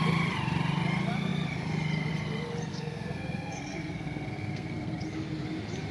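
Small commuter motorcycle engine running as the bike pulls away and rides off, its steady note growing fainter after about a second.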